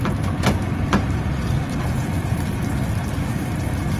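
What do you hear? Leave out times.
Sauce sizzling and bubbling around pork steaks in a frying pan as it reduces, over a steady low hum.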